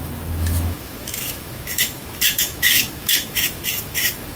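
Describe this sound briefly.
Small plastic model-kit parts and hobby tools handled at close range.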